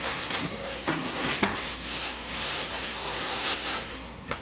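Plastic grocery bags rustling and crinkling as items are handled and pulled out, a busy crackle that grows loudest near the end.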